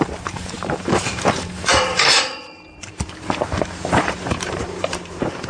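A metal field gate clanking and rattling about two seconds in, its ringing dying away within a second, amid scattered knocks and rubbing as the camera is jostled and nosed by the horses.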